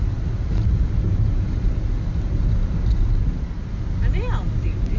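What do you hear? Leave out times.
Steady low rumble of a car driving along an open road, heard from inside the cabin.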